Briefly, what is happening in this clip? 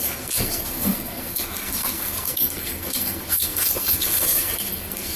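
Eating sounds from people eating pork curry and rice by hand: scattered short lip smacks and chewing clicks, with soft squishes of fingers working food on plates.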